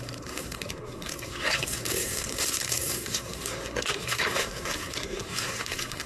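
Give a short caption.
Rustling and crinkling of stiff, crunchy coffee-dyed paper pages and a clear plastic sticker bag as a handmade junk journal is handled and leafed through.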